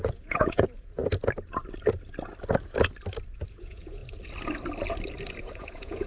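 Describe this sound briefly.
Water splashing and gurgling around a camera in the sea, with a rapid, irregular run of short knocks and sloshes over a low rumble.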